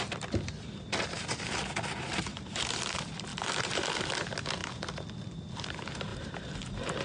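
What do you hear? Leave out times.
Plastic snack bag crinkling and rustling in irregular bursts as it is handled and pulled open.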